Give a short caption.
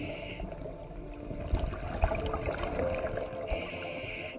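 Scuba regulator breathing heard underwater.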